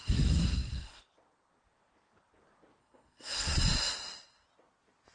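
A woman exhaling hard twice, about three seconds apart, the breath blowing on a clip-on microphone. Each is the breath out on the effort of lifting the chest in a back extension over an exercise ball.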